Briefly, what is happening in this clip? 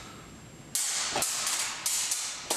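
Steel practice sabres, an 1850s Swedish army pattern, clashing in free sparring: about six sharp blade-on-blade strikes spread irregularly, each trailing off briefly.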